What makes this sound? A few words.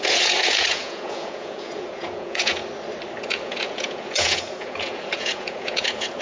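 aluminium foil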